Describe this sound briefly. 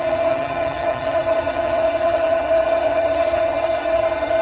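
Small electric airbed pump switching on a moment in, its motor whine rising quickly to a steady pitch and running on as it pumps air into an inflatable rubber boat.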